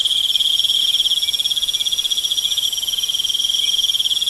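Crickets chirping in a steady, fast-pulsing high trill.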